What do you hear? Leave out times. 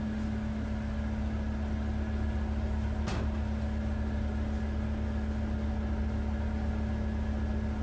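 Diesel engine of a Pesa Link railcar running with a steady hum.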